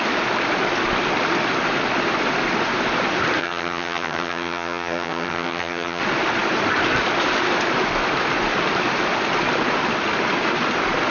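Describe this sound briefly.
A stream's flowing water, a steady rush without pause.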